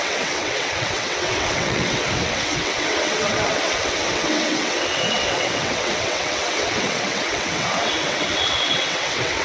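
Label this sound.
rain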